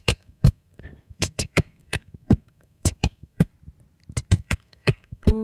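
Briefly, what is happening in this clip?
A woman beatboxing into a microphone: a rhythm of sharp mouth clicks and pops, laid down on a loop pedal as a backing beat.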